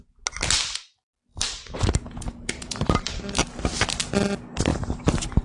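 Handling noises at a desk close to the microphone: a run of sharp clicks, taps and knocks, broken by a short silent dropout about a second in.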